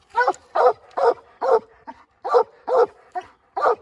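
Young coonhound barking up a tree: a quick run of short barks, about two a second, the hound's tree bark while it stands against the trunk.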